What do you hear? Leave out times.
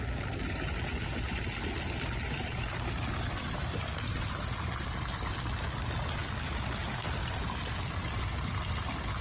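Pool fountain jets splashing steadily into the water: a constant rush of falling water.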